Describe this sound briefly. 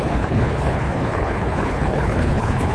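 Steady road traffic noise under an elevated expressway: a low, even rumble of cars on the deck overhead and the street alongside.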